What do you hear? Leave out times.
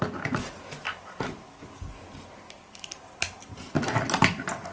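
K'nex plastic rods and connectors clicking as they are snapped together and handled on a wooden tabletop.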